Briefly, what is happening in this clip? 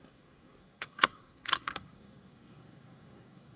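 .22 LR Weihrauch HW66 rimfire rifle with a suppressor firing SK Rifle Match rounds.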